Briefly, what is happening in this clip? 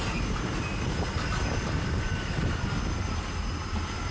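Cab noise of a bus with a 350 small-block Chevy V8 on the move.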